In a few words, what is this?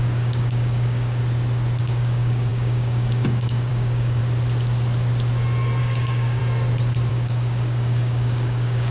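computer mouse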